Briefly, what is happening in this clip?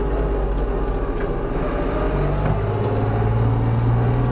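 Ursus 3502 tractor's diesel engine running under load while driving a mower over pruned branches. The engine note drops and rises several times as the load changes.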